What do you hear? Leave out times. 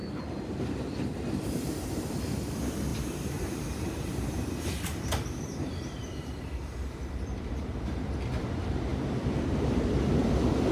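Westinghouse R68 subway train running past along a station platform, wheels rumbling and clacking on the rails.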